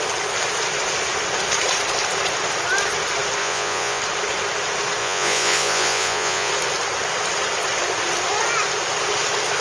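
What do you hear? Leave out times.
Steady rush of river water, broken a few times by brief sharp sounds.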